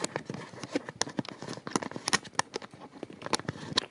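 Handling noise of a handheld camera being picked up and moved: a run of irregular clicks, taps and rustles that stops about four seconds in.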